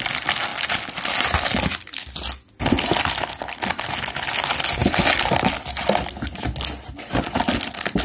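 Trading card box packaging handled by hand: dense crinkling and rustling of wrapping and cardboard, with a brief pause about two seconds in.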